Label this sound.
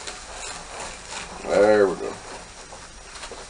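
dog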